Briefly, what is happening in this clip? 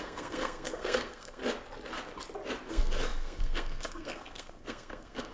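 Close-miked eating: sharp crackling clicks and crunches of teeth biting through frozen chocolate-coated ice cream bars and small round biscuits, with wet chewing in between.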